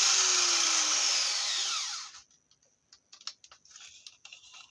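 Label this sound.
angle grinder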